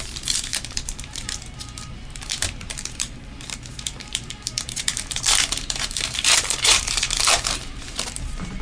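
Foil wrapper of a 2022 Panini Diamond Kings baseball card pack crinkling as it is handled and torn open. The loudest crackles come about five to seven and a half seconds in.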